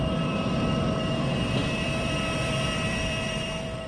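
Airliner jet-turbine noise: a steady low rumble with several high, steady whining tones over it, easing slightly near the end.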